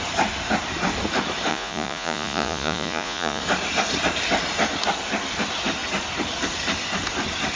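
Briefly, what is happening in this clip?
Steam locomotive 70000 Britannia, a BR Standard Class 7 Pacific, working its train away.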